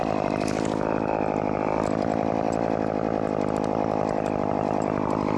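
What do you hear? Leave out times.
Chainsaw running continuously at high speed, its pitch sagging briefly now and then and recovering, as when the chain bites into wood.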